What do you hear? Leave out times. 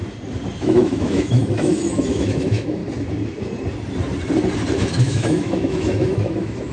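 Trenord push-pull regional train running past at close range: a heavy rumble of coaches on the rails, with wheels clattering over rail joints and pointwork in a pulsing rhythm.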